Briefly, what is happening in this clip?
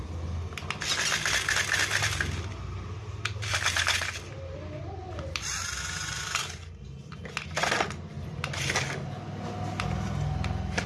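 Small electric motors of a toy remote-control stunt car whirring with a rattly plastic gear chatter in several short bursts as the remote's buttons are pressed, the wheels spinning freely while the car is held in the hand.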